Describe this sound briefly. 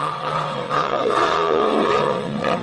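Dirt bike engine coming up the trail with the throttle rising and falling.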